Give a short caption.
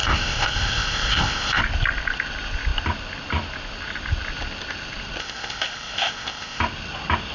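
Great Danes and their puppies milling close together: scattered short clicks and knocks.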